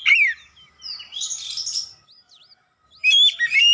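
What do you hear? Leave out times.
Oriental magpie-robin singing.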